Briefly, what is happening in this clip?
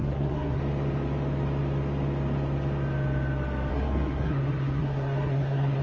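A 35 hp TYM diesel loader tractor driving in high range on its hydrostatic transmission, the engine running steadily with a constant pitch.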